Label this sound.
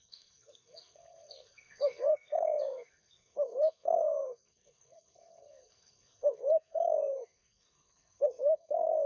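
dove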